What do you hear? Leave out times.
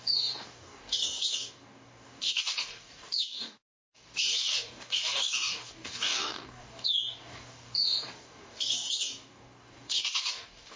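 Arctic ground squirrel calling.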